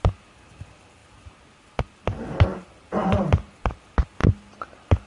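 A dozen or so sharp, irregular clicks and taps, with two short muffled rustling stretches in the middle.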